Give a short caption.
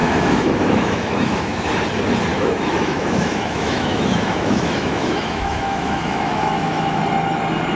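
Trains passing through a station.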